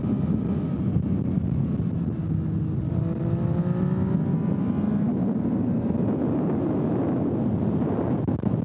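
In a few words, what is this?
motorcycle engine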